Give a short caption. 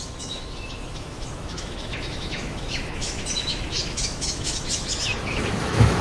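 Birds chirping and calling in many short, high notes over a background hush.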